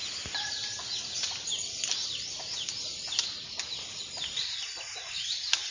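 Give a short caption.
Many small birds chirping in quick, short calls over a faint steady high hiss, outdoors among vegetation.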